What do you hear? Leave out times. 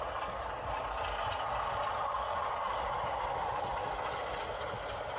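Model train running past on the track.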